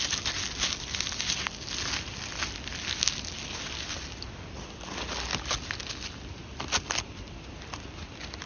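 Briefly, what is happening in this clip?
Dry, fibrous bark being torn and stripped by hand from a dead tree trunk: a run of crackling, crinkling tears and snaps.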